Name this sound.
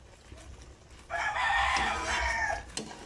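rooster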